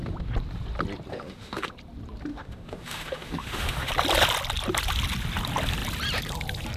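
Lake water splashing and sloshing as a landing net is dipped in and a hooked fish thrashes at the surface and in the net, loudest about three and a half to four and a half seconds in, over a steady low rumble.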